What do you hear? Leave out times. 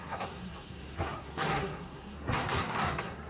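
JCB tracked excavator's diesel engine running steadily while its steel bucket scrapes and drags soil along the ground, with frequent irregular clanks and scraping knocks over the engine hum.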